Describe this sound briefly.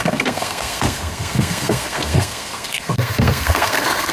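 Irregular light knocks and short dull thumps on the floor of a small boat, with scattered sharp clicks.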